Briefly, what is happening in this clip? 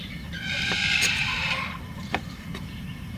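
Kitchen knife cutting through a stack of corn tortillas on a plastic cutting board, with a few soft clicks of the blade on the board, over a steady low rumble.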